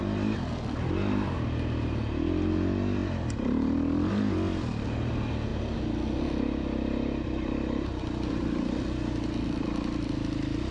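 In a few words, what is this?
dirt bike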